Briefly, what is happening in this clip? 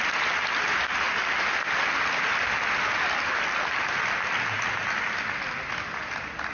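Audience applauding.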